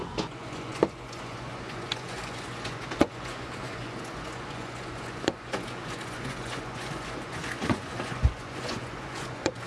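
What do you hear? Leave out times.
Irregular clicks and knocks of foil-covered flexible air-conditioning duct being handled and pushed into a vent opening in fiberglass, over a steady low hum.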